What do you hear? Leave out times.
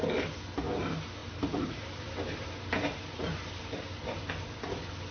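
Sauce frying steadily in a pan.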